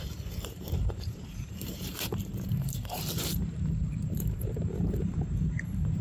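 Young macaque biting and chewing fruit from a hand, with a few sharp crunches over a steady low rumble.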